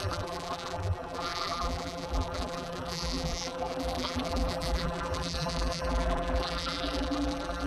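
Honda Grom's small single-cylinder four-stroke engine running steadily as the bike cruises along a road, with a heavy low wind rumble buffeting the microphone.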